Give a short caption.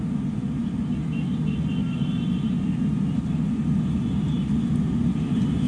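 Steady low rumble and noise on an open remote audio line, with no voice coming through: the sign of a connection problem with the guest's feed.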